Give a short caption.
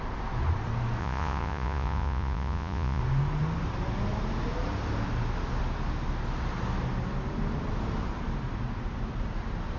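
Street traffic rumbling steadily.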